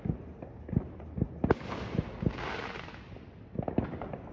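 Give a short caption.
Neighbourhood fireworks going off at night: many sharp pops and bangs, some close and loud, others distant.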